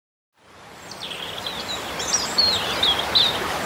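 Recorded nature ambience fading in after a brief silence: many birds chirping over a steady background noise.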